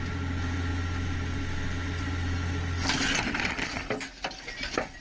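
Fishing boat's engine running with a steady low drone, then about three seconds in a sudden crash followed by several sharp metallic bangs and clatters as a boom or mast falls onto the steel deck.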